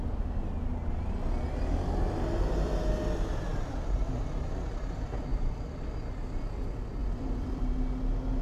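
Street traffic: a steady low rumble, with a motor vehicle passing about one and a half to three and a half seconds in.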